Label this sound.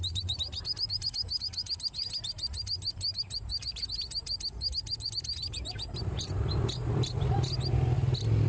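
nestling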